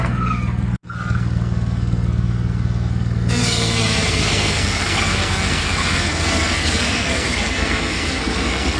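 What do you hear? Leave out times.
Old Belsaw circular sawmill running off a tractor's PTO, the engine holding a steady drone throughout.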